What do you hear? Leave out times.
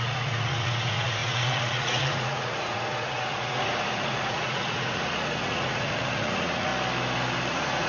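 Kubota tractor's diesel engine running steadily as it pulls a tine cultivator through dry soil, a constant drone with no change in pace.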